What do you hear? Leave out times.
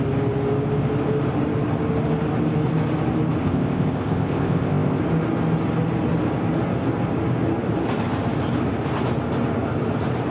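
Interior of a ZiU-682G trolleybus under way: the electric traction motor whines.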